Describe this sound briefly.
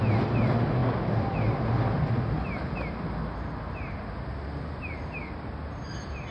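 Streetcar running through a road intersection and moving away.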